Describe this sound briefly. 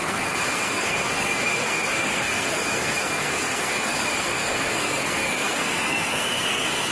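F-35B's Pratt & Whitney F135 jet engine running at high power, a steady high whine over loud jet rush.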